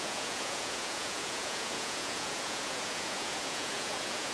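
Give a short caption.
Steady, loud rush of Victoria Falls, the Zambezi River plunging into its gorge.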